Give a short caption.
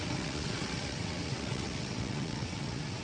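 Steady outdoor background noise: a low hum under an even hiss, with no distinct calls or knocks.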